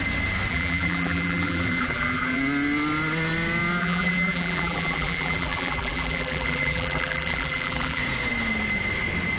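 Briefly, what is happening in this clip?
Rotax Junior Max kart's 125 cc two-stroke single-cylinder engine heard from onboard.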